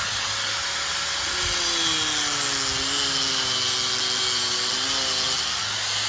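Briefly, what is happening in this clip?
Harbor Freight corded angle grinder cutting through the steel wires of a hog panel. The motor's whine sags and recovers over and over as the wheel bites into each wire and comes free, over a steady high grinding hiss.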